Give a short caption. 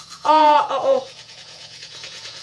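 A small battery-powered toothbrush buzzing steadily while its bristles scrub the teeth.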